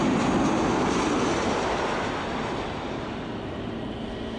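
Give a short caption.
Jet engines of a Boeing 737-900ER airliner on final approach.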